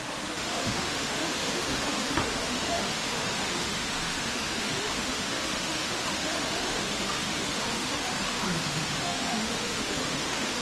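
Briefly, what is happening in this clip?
Many dome-shaped water-bell fountains pouring into a shallow pool.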